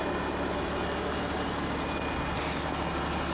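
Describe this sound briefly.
An engine idling steadily: a low, even hum that holds the same pitch throughout, with a few faint clicks.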